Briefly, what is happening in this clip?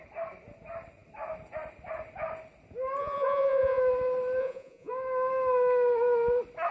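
Hunting hound giving tongue on a rabbit's trail.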